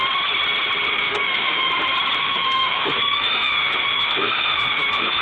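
Remote control car's motor and gears whining at a steady pitch, heard up close from the car itself as it drives over pavement.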